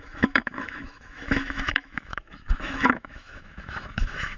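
Irregular knocks, clicks and scraping close to the microphone: handling noise from the camera being moved about by hand.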